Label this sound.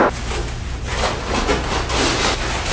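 plastic wrap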